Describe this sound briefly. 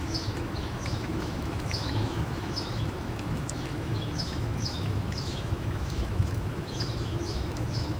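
Small birds chirping faintly and repeatedly, short high chirps coming a few at a time, over a low steady outdoor rumble; a single soft knock late on.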